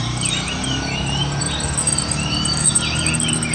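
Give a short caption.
Insects shrilling in a steady high-pitched drone that breaks off briefly now and then, with birds chirping many short notes over it and a low steady hum underneath.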